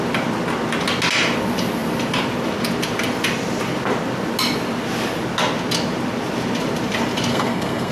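Scattered light clicks and knocks of small parts and a tool being handled while the black top cover is fitted onto an aluminium-profile frame, with one sharper knock about a second in.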